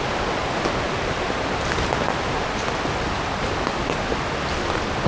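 Footsteps crackling through dry fallen leaves and twigs over a steady hiss, with a few sharp snaps: two quick pairs around the middle.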